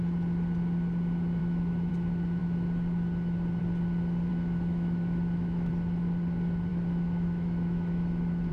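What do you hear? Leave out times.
Boeing 737-800's CFM56-7B jet engines running at low power on the ground, heard from inside the cabin as a steady drone with a low hum and a faint high whine.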